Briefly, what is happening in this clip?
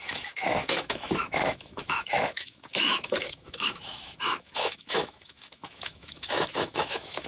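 Eating sounds in irregular bursts: spoonfuls of thick corn soup sipped and slurped, food chewed, and spoons clicking against glasses and bowls.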